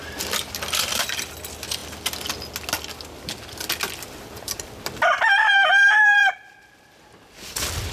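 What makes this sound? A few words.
rooster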